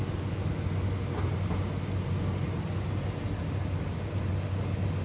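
Steady low mechanical hum under an even rushing noise, with a faint high hiss that stops about three and a half seconds in.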